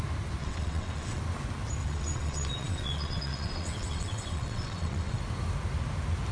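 Steady low outdoor rumble, with a small bird chirping a quick run of high notes from about one and a half to four seconds in.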